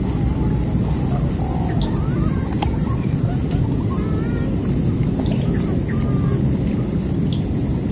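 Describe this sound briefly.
Outdoor field ambience: a steady low rumble under a constant high, thin insect drone.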